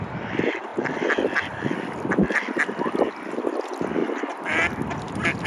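Mallards quacking in short, separate calls, coming thicker near the end.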